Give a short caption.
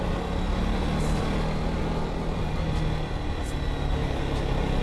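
KTM Duke 250's single-cylinder engine running steadily while riding, under steady wind rush on the microphone.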